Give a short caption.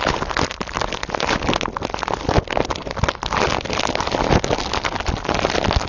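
Clear plastic wrap crinkling as fingertips squeeze and rub it around a small object: a dense, continuous run of little crackles.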